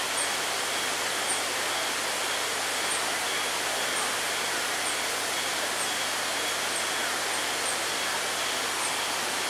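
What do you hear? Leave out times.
Steady outdoor ambience.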